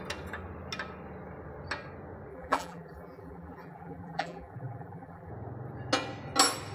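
Steel spanner clinking on the tie-rod lock nut of a Toyota's front steering linkage as the nut is loosened for a toe adjustment. Scattered sharp metal clicks and clinks, with a louder one about two and a half seconds in and two near the end.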